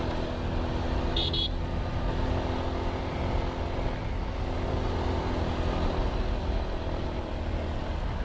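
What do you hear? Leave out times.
Motorcycle engine running under way, its pitch rising and falling with the throttle, over heavy wind noise on the helmet microphone.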